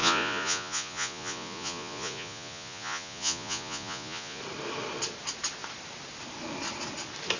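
A marker's felt tip rubbing over colouring-book paper in short, faint strokes, with light scratchy ticks as each stroke starts and ends.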